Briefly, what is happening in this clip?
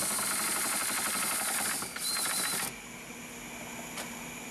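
Cordless drill spinning a frayed steel cable inside the carbon-clogged EGR ports of an intake manifold, scouring them clean.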